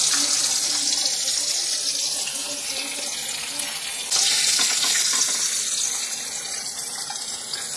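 Hot oil sizzling steadily around fried rohu fish steaks in a nonstick pan, the hiss easing off and stepping up again about four seconds in.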